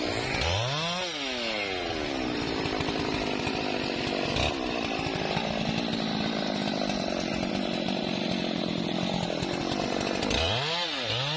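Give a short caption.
Husqvarna 3120 XP chainsaw, a large two-stroke saw, cutting through a thick trembesi (rain tree) log at full throttle.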